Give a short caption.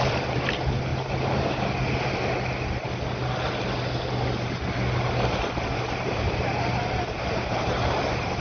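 Boat under way on open water: a steady engine hum under the rush of water along the hull, with wind buffeting the microphone.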